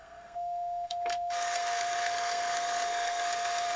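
An Icom IC-705 and LDG Z11 Pro automatic antenna tuner going through a tuning cycle. A steady tone starts about half a second in. A click follows near one second, then a rapid mechanical clatter of tuner relays over a hiss sets in and runs on under the tone.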